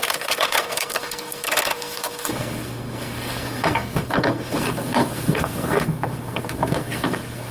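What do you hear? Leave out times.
Canon Pixma TS3420 printer being unpacked and handled: irregular rustling of packaging with scattered clicks and knocks.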